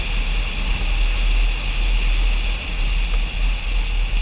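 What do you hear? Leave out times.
Steady wind and road noise of a Mercedes-Benz ML350 BlueTec SUV driving, picked up by a camera mounted outside on the bonnet. A heavy low rumble of wind buffeting the microphone sits under a constant hiss.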